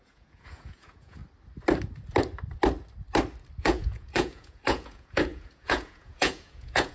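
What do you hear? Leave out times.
Batoning.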